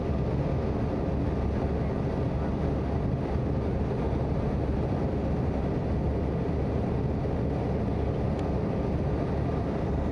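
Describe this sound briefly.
Steady aircraft cabin noise from the engines and rushing airflow, heard inside the cabin during the descent to land. The noise is loud and even throughout, with no change in pitch.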